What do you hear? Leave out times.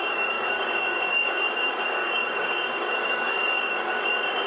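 Dainichi DM16 engine lathe running, its spindle and gearing giving a steady high-pitched whine over a continuous machine noise while the carriage travels along the bed.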